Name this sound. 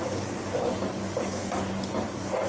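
spatula stirring pan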